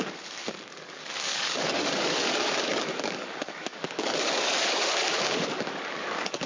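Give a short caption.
Fireworks barrage.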